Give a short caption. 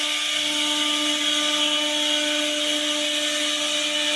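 CNC router spindle running at speed while its bit routes a groove into a solid-wood door panel: a steady whine of several tones over the hiss of the cut.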